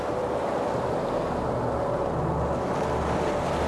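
Steady rushing of wind and water with a low, even engine-like hum underneath.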